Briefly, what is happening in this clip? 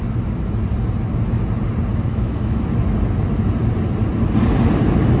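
New York City subway train running on the IND Queens Boulevard line through an underground station.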